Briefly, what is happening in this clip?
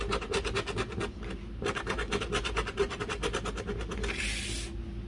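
A coin scratching the coating off a scratch-off lottery ticket in rapid back-and-forth strokes, in runs broken by short pauses.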